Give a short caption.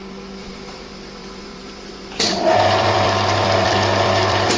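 TV-4 training lathe during thread cutting: a quiet steady hum.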